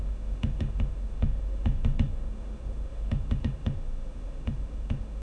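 Light, irregular tapping clicks of a stylus on a drawing tablet while handwriting, several strokes a second, with a faint steady hum underneath.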